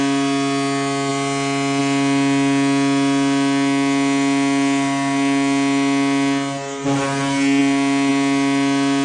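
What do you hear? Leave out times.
Tampa Bay Lightning goal horn sounding.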